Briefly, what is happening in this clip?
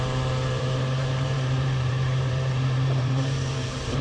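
Engine and high-pressure pump of a sewer-jetting unit running steadily under load, with a hiss over the engine note.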